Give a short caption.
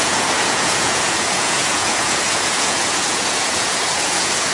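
Heavy rain pouring down, a loud, even hiss.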